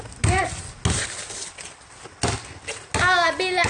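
A basketball bouncing on hard ground after a shot, several separate thuds spaced unevenly. A child's voice calls out near the end.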